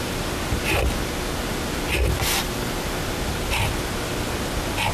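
Felt-tip marker pen swept across paper in quick strokes while whiskers are drawn: about six short scratchy swishes, roughly one a second, two of them close together midway.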